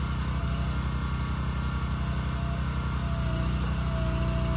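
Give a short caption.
Small gasoline engine of a Wolfe Ridge firewood splitter running steadily while the splitter is worked.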